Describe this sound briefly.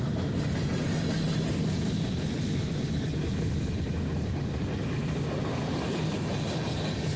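Freight cars of a BNSF manifest train rolling past: a loud, steady rumble and clatter of steel wheels on rail, with faint high wheel squeal now and then.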